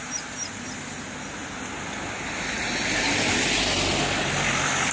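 A road vehicle approaching and passing close by, its engine and tyre noise swelling steadily to a peak about three seconds in, with faint high chirps from birds or insects behind it at the start.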